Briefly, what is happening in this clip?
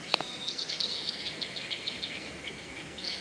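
Pre-dawn chorus of several songbirds.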